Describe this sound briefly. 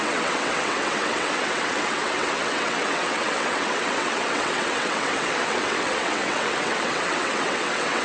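Waterfall cascading over rocks.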